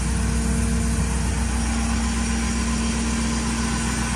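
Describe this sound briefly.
Ford F-550's 6.7-litre Power Stroke V8 diesel idling steadily, a constant low hum.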